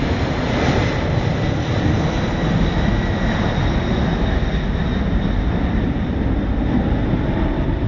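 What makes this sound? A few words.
jet airliner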